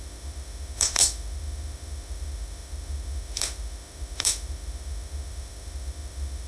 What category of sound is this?
Sound effects > Objects / House appliances